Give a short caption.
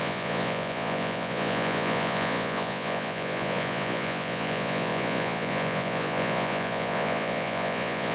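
Airbus H145 helicopter running on the ground, its twin turbine engines and turning main rotor making a steady, unchanging sound with a high-pitched turbine whine over it.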